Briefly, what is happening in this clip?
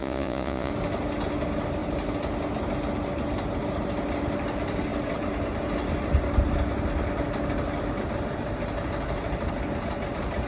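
Engine of a small parked truck idling steadily, a constant hum.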